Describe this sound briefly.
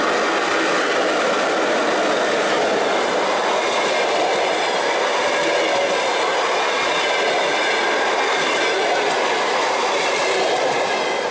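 A passenger train passing close by.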